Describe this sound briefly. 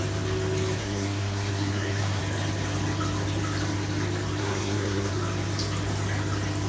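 Reef aquarium equipment running: a steady low hum from the pumps, with water trickling and flowing.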